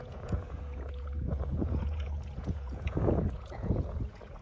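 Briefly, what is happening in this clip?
Kayak paddle blades dipping and splashing in the water, stroke after stroke, with some wind on the microphone.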